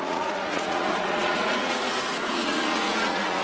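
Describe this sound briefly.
A pack of oval-track stock cars racing, several engines overlapping and rising and falling in pitch as the cars accelerate and lift around the track.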